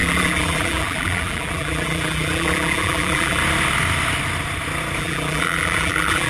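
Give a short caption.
Dirt bike engine running under way on a trail.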